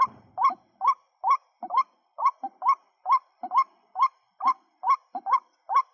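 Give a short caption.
Female white-breasted waterhen calling.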